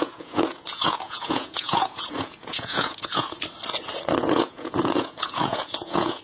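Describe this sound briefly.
Hard chunks of ice being bitten and chewed close to the microphone: a fast, irregular run of crisp crunches, one after another.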